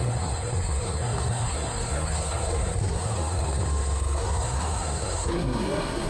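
Crickets trilling steadily in a field, a high-pitched continuous buzz with a fainter regular chirp beneath it, over wind rumbling on the microphone. The insect sound cuts off abruptly near the end, leaving wind noise.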